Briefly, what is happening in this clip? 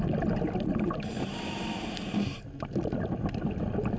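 Underwater sound picked up by a submerged camera: a steady muffled rumble of moving water.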